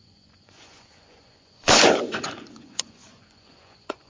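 A single shotgun shot about two seconds in, fired at a dove in flight, with a short trailing decay. Two faint clicks follow about a second apart.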